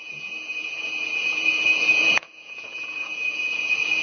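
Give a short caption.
Hands rubbing hair styling cream together close to the microphone, a rustling hiss that grows louder, over a steady high whine.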